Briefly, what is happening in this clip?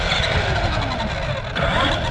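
Radio-controlled car's motor, heard from a camera mounted on the car, whining up and down in pitch again and again as it speeds up and slows, over a rumble from the wheels on the pavement.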